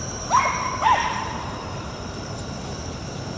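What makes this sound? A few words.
dog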